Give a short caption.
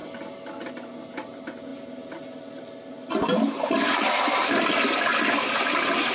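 A 2002 Crane Plumbing Galaxy toilet flushing: after a faint steady hum.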